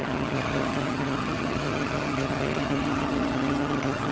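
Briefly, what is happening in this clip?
Distant engine noise of a Boeing 737-800's CFM56-7B turbofans on final approach, slowly growing louder, mixed with steady city traffic noise.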